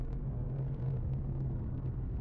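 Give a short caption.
Atlas V rocket's RD-180 main engine and two solid rocket boosters firing during ascent: a loud, steady, deep rumble with a ragged crackle.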